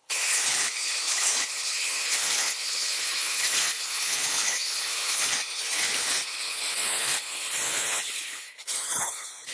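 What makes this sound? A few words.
angle grinder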